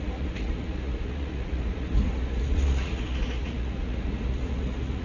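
Cabin noise on the upper deck of a moving Volvo B9TL double-decker bus: the Volvo D9A diesel engine and road rumble run steadily, with a few light rattles and a louder bump about two and a half seconds in.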